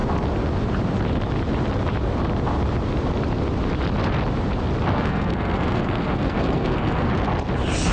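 Heavy wind noise buffeting a motorcycle-mounted action camera's microphone at highway speed, with the rider's Indian FTR-S engine and tyre noise underneath. From about 7.5 seconds in come sharper hissing gusts.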